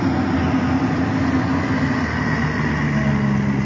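Yanmar combine harvester's diesel engine running steadily under load while it cuts and threshes standing rice. The engine note shifts lower about three seconds in.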